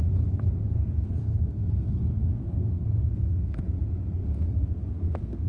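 Steady low rumble of a car's engine and tyres, heard inside the cabin while driving, with a few faint clicks.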